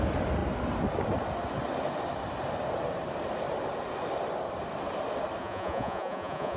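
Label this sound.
steam train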